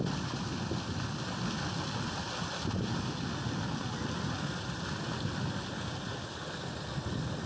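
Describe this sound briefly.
Wind buffeting the microphone.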